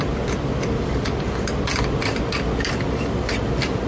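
Irregular light clicks and ticks of hard plastic: a Stromberg-Carlson telephone handset being handled while its threaded mouthpiece cap is screwed back on over the carbon microphone. The clicks come thickest in the second half.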